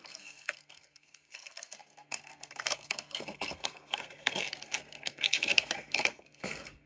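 Clear plastic toy packaging handled and pulled at: a rapid, irregular run of clicks and crackles, busiest in the second half.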